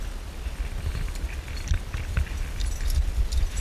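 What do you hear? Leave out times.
Low wind rumble on the microphone, with a few scattered sharp clicks and knocks from the climber's metal gear, carabiners and quickdraws, as he moves up the rock and clips the rope.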